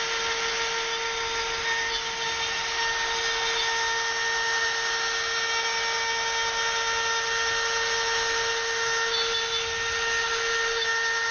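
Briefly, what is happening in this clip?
CNC router spindle running with a steady high whine while its small end mill cuts into a wooden board, with a constant hiss of cutting.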